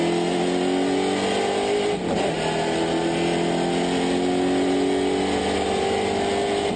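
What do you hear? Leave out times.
VK Commodore sports sedan's racing engine heard from inside the cabin, pulling hard up through the gears.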